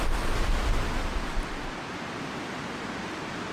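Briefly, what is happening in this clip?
Waves breaking on a stony lakeshore in strong wind: a steady rush of surf.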